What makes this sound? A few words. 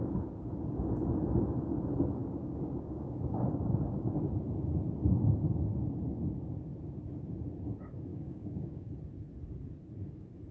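thunder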